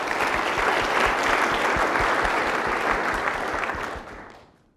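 Audience applauding in a large hall at the end of a talk; the clapping holds steady for about four seconds, then fades out near the end.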